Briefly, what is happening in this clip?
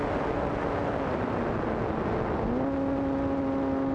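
RC model airplane's motor and propeller running as a steady whine on the onboard camera.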